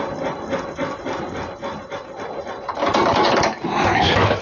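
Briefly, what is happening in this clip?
Wood lathe turning slowly, about 220 rpm, as a tailstock-mounted drill bit bores into a spinning red deer antler blank: a steady faint motor hum under dense, fast scratchy ticking of the bit cutting.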